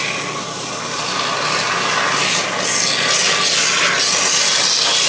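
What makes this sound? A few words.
spray foam can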